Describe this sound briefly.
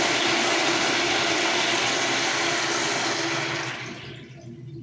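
A Kohler Kingston toilet flushed by its chrome flushometer valve: a sharp start.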